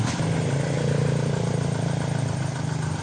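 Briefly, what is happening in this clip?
Diesel engine of a Thaco Forland dump truck running steadily.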